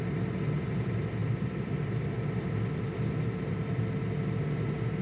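John Deere 9220 tractor's diesel engine running, heard from inside the cab as a steady low rumble with a faint steady whine over it.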